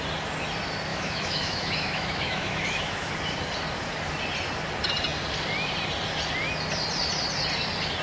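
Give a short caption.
Several wild songbirds chirping and singing at once, short calls and trills scattered over steady outdoor background noise with a low hum.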